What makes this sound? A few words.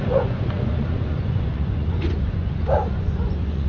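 dog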